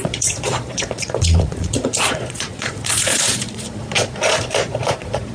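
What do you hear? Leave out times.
A person chewing garlic bread and lasagne close to the microphone: a string of small crunches and clicks.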